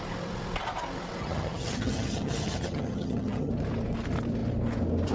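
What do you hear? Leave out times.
Food-factory machinery running, with steady hum and frequent clicks, knocks and clatter of pouches and equipment.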